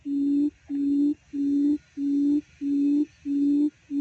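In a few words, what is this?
quail call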